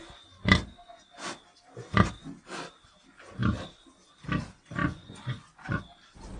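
A pig grunting: a string of about nine short, loud grunts, one every half second to second, that stops shortly before the end.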